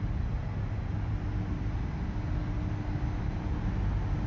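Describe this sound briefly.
Wind buffeting the microphone on an open high-rise rooftop deck: a steady, loud low rumble, with a thin steady hum running underneath.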